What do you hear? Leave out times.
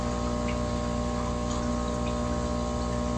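Steady electrical hum of reef aquarium pumps, with water trickling and a few faint drips.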